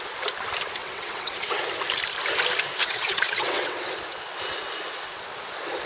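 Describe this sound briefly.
River water running and lapping, with scattered small clicks and knocks throughout.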